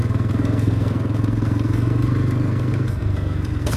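Bajaj Pulsar NS200's single-cylinder engine running at a steady low speed, its firing pulses clear. The engine note drops a little about three seconds in, and there is a short clatter near the end.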